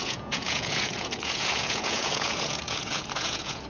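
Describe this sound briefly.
Aluminium foil being folded, crumpled and pressed down by hand around a baking tray to seal it as a parcel.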